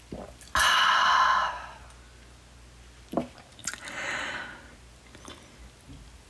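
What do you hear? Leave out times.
Close-miked mouth sounds of a shot of plum liquor being sipped and swallowed, with several sharp wet clicks.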